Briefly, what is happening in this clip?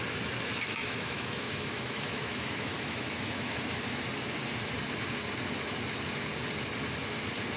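Chicken breast, green bell pepper and onion frying in sesame oil in a wok: a steady sizzle.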